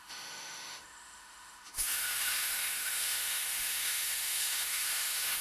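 CNC plasma torch cutting steel plate: a steady loud hiss of the arc and air that starts suddenly about two seconds in, after a short, quieter burst with a faint high whine about half a second in.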